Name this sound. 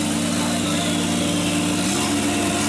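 buggy engine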